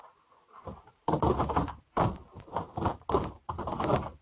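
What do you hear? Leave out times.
A bear rummaging at plastic wheeled garbage carts: an irregular run of knocks, scrapes and rattles of the plastic bins.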